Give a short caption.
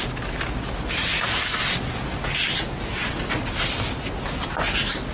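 Sheets of 6x6 patterned designer paper being picked up, turned over and laid down on a stack: several short papery rustles and slides, with a few light taps as sheets settle.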